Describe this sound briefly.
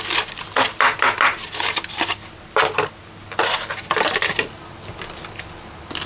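Thin clear plastic wrapping crinkling and rustling as broccoli is unwrapped.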